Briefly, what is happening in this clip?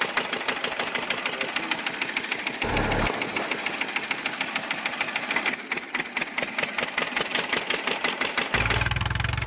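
Tractor engine running, with several abrupt changes. A low rumble comes first.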